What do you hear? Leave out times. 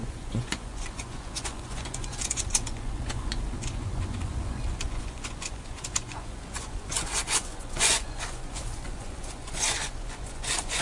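Handling noise from unpacking a chainsaw kit: scattered clicks and taps of small plastic and metal parts, with a few short spells of rustling packaging.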